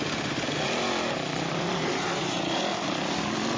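Dirt bike engines revving hard on a loose sandy hill climb, the pitch rising and falling with the throttle.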